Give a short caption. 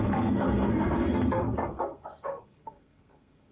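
Arçelik 3340SJ front-loading washing machine's drum turning a wet, sudsy load, with quick irregular sloshing and thuds over the motor.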